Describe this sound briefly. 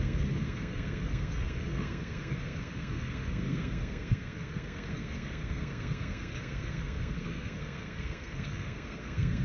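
Steady rain of a thunderstorm falling.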